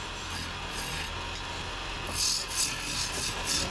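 Long-handled gouge cutting a spinning log on a wood lathe: a steady scraping of wood over the low hum of the machine. From a little past halfway it turns into a quick run of about five sharper, hissing cuts.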